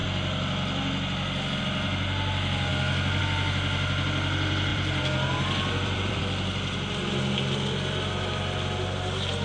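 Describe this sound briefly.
Caterpillar M314 wheeled excavator's four-cylinder diesel engine running steadily as the machine drives off on its tyres.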